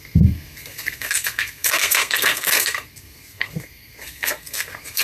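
A dull thump about half a second in, then crinkling and crackling of a plastic sheet of rhinestone stickers as the stones are peeled off it, in short bursts with small ticks between.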